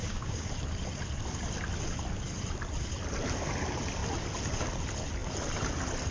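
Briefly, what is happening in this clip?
Steady outdoor noise of wind on the microphone and water lapping at the sea's edge, heaviest in the low end, with no clear single event standing out.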